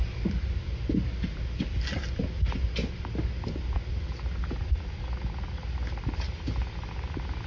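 Water running down a reconnected kitchen sink drain pipe, with faint scattered taps and rattles like small rocks rolling along inside the pipe. Two dull thumps stand out, one about two and a half seconds in and one about four and a half seconds in.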